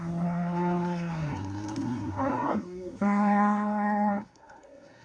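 Cattle mooing: a string of long moos, one sliding in pitch, the loudest and steadiest coming about two-thirds of the way in, then a fainter moo near the end.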